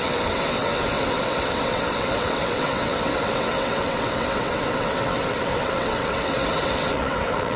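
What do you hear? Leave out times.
TIG welding arc on a steel cooler box, hissing steadily as filler rod is fed in by hand. The hiss changes abruptly several times between stretches of welding.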